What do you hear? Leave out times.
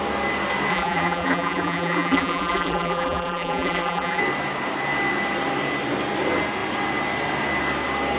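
Sanitaire SC899 commercial upright vacuum running over low-pile carpet: a steady motor whine with scattered crunching clicks as it sucks up salt.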